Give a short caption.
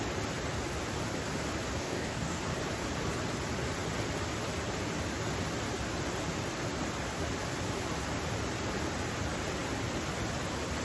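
Rocky stream rushing and cascading over boulders in small falls, a steady, even rush of water.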